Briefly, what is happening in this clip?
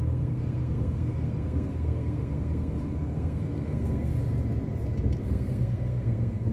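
City bus driving along, heard from inside the cabin: steady engine and road rumble.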